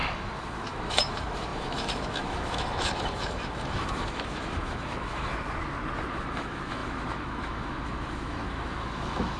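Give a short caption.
Elevated work platform truck running with a steady low rumble.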